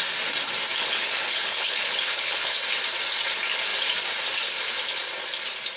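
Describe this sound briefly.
Flour-dredged zander pieces frying in hot oil in a stainless steel pot.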